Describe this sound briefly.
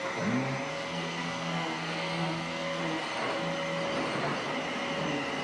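A big, heavy vacuum cleaner switched on.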